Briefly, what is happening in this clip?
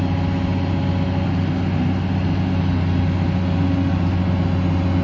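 JCB tracked excavator's diesel engine running steadily with a low hum, a thin steady whine above it.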